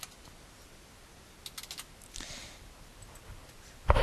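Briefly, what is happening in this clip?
Typing on a computer keyboard: irregular keystrokes and clicks.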